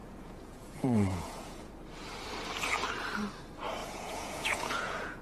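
A couple kissing: a short, falling, low voiced 'mm' about a second in, then breathy kissing and heavy breathing.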